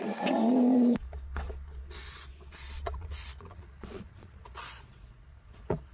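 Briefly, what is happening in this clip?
Hand cleaning of a car's interior with wipes: scattered clicks, knocks and rustles as the plastic trim and seats are wiped down.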